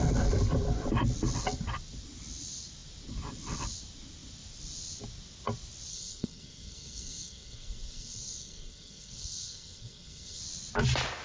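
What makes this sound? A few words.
air rifle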